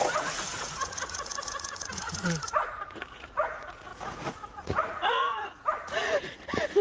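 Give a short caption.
A man sliding head-first down a snow-covered plastic slide and ploughing into deep snow.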